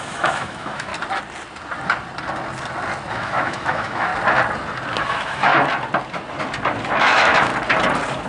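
An appliance dolly carrying a heavy, blanket-wrapped appliance being rolled up a metal truck loading ramp: wheels rumbling on the ramp with scattered knocks and clanks, and footsteps on the ramp, louder twice in the second half.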